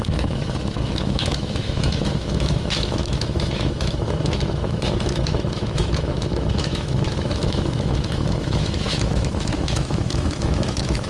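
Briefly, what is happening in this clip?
Fire crackling.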